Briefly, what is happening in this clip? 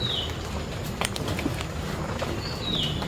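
Footsteps crackling through dry leaves and twigs on a forest floor, with scattered small snaps.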